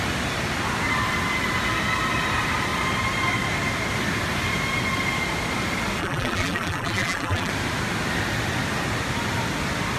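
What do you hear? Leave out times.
Steady rush of water gushing from water-slide outlets into a splash pool and churning it.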